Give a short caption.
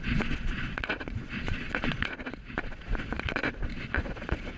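Mountain bike riding down a rough dirt singletrack: tyre noise on dirt with frequent sharp rattles and knocks from the bike over bumps.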